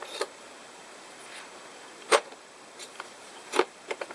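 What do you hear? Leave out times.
Hard plastic and metal tools being lifted out of and set back into the moulded slots of a plastic tool case: an irregular string of clicks and clacks.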